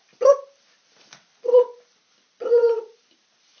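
Small dog giving three short calls, the last one a little longer.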